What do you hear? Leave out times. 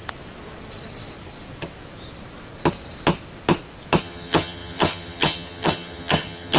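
Machete blade chopping into a green bamboo pole resting on a log.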